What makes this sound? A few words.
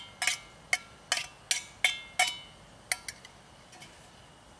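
knocks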